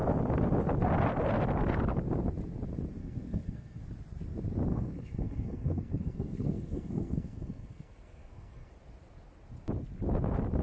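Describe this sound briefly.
Wind buffeting the microphone outdoors: loud, low rumbling noise that swells and falls in gusts.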